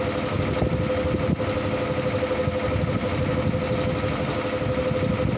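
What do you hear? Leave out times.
Workshop air compressor running steadily while truck tyres are inflated: a continuous hum over a low rumble.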